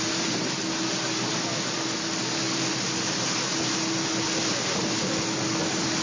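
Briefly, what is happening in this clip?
Muddy floodwater rushing and splashing alongside a vehicle wading through a flooded street, over the steady hum of its engine.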